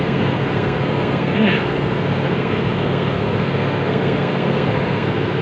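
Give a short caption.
A machine running with a steady, unchanging drone made of many evenly spaced tones.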